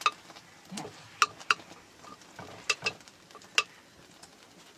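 A metal ladle stirring in a metal cooking pot over a wood fire, clinking against the pot about six times with sharp, ringing knocks in the first four seconds.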